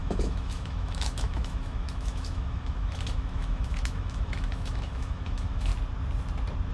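Foil card-pack wrapper crinkling and tearing as it is pulled open by hand, with scattered short crackles, over a steady low hum.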